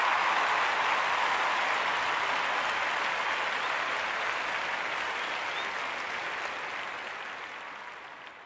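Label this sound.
applause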